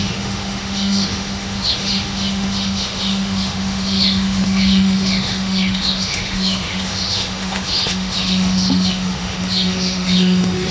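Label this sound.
birds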